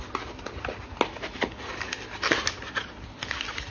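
Cardboard shipping box being opened by hand: the end flap pulled open and folded back, with cardboard and paper rustling and a few sharp clicks, the sharpest a little over a second in.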